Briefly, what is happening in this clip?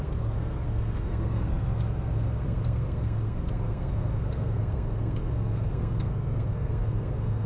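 Kenworth semi-truck's diesel engine and tyres droning steadily at highway speed, heard inside the cab.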